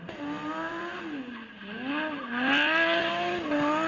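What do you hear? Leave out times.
Lamborghini Gallardo's V10 revving up and down over and over as the car drifts in circles on loose gravel, with tyres scrabbling and spraying gravel.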